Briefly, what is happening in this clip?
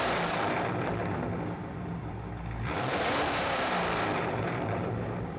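Chevrolet Camaro SS V8 engine (6.2-litre) running.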